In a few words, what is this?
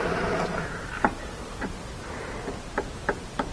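power tool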